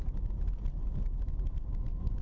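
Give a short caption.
Car driving on an unpaved dirt road, heard from inside the cabin: a steady low rumble of engine and tyres, with many small clicks and rattles from the rough surface throughout.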